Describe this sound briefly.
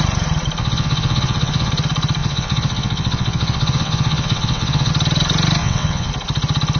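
Hero Splendor Plus's 100cc single-cylinder four-stroke engine running steadily, with the crank noise that the mechanic blames on wear in the crank's pin and engine bearings.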